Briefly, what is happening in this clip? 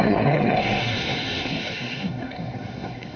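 Scuba diver breathing through a regulator underwater.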